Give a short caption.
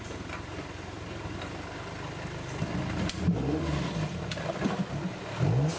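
Off-road competition 4x4's engine running under load.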